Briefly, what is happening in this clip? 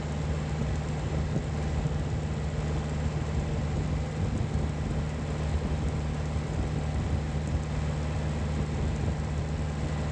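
John Deere tractor engine running at a steady, unchanging speed while the tractor drives along a gravel road, with tyre noise from the gravel beneath it.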